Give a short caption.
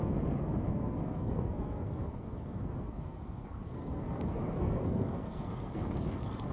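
Strong wind buffeting the camera's microphone.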